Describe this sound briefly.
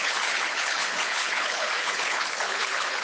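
A comedy club audience applauding and laughing at a punchline, with dense, steady clapping.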